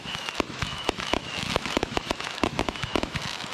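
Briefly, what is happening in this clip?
Consumer aerial firework cake firing a continuous barrage: dense, rapid bangs and pops of shells launching and bursting, with crackle between them. A faint, high, wavering tone sits under the shots.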